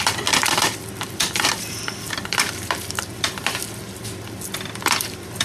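Plastic film being torn off a tray of ground turkey and the plastic tray handled over a plastic mixing bowl: a quick run of crinkly clicks in the first second, then scattered light clicks and taps, with a few more near the end. A faint steady low hum runs underneath.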